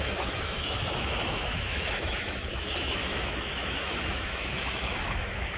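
Surf washing onto a sandy beach, with wind rumbling on the microphone; the wash swells and eases a couple of times.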